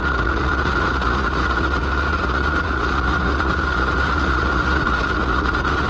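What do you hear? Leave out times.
Vehicle on the move at a steady speed, its engine running evenly with a constant low rumble and a steady whine.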